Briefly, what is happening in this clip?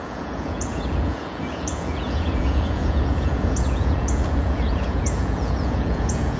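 A loaded freight train rolling past.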